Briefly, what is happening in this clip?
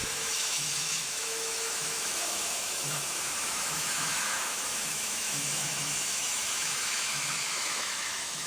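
Nd:YAG laser cutting machine cutting steel sheet: a steady hiss from the gas jet at the cutting head, with a low hum that comes and goes.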